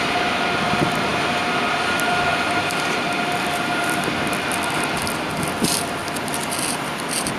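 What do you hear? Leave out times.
Electric train running with a steady whine over a rumble.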